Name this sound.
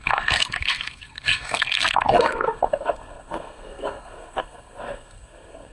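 water splashing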